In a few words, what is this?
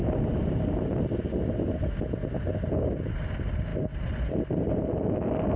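wind noise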